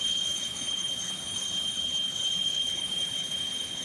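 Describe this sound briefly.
Jet dragster's jet engine running loud and steady while the car sits stationary, a high whine over a roar.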